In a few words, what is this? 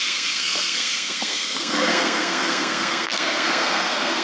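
ambient noise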